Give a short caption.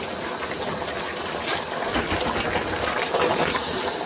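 Pot of ogbono soup boiling and bubbling, with a wooden spoon stirring it.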